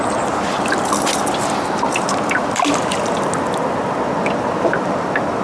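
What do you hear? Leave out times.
Steady soft hiss of river water with scattered small splashes and ticks as a jerkbait is twitched and retrieved through the surface.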